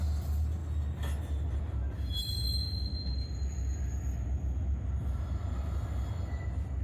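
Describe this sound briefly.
Double-stack intermodal train of container-laden well cars rolling past close by: a steady low rumble of wheels on rail.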